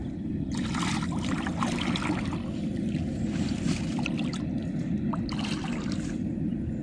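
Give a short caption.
Water trickling and splashing in a shallow canal, in irregular bursts, over a steady low rumble.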